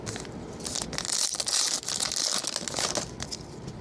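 Foil trading-card pack torn open by hand, its wrapper crinkling: a run of rustling, tearing noise starting about a second in and lasting about two seconds.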